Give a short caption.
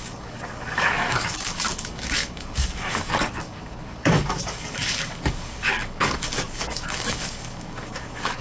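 Foil trading-card pack wrappers crinkling and tearing open, with cardboard boxes and cards handled on a table.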